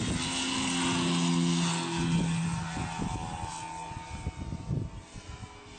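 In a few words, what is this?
model airplane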